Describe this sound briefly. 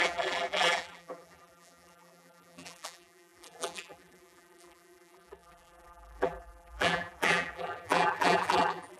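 Hand saw cutting into solid teak.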